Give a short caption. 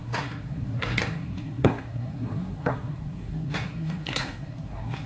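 Eating sounds at a table: scattered sharp lip smacks, clicks and small taps, about seven in all.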